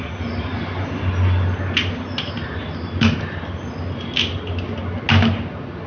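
Raw crab shells cracking and snapping as they are broken apart by hand: about five sharp cracks, the loudest near the end.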